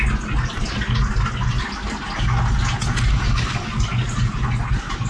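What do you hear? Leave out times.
Light, irregular rustling and crackling of shredded paper bedding and its plastic bag as a small child handles and scatters them.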